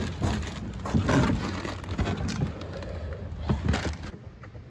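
Irregular knocks and scuffs of a cardboard box of snack packets and a bus's rear compartment door being handled, the loudest knock a little over a second in.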